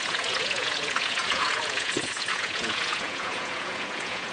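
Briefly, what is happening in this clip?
Battered rings and shrimp deep-frying in a pan of hot oil: a dense, steady crackle and sizzle.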